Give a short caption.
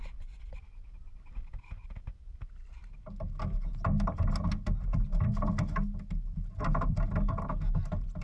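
Fishing boat on the water.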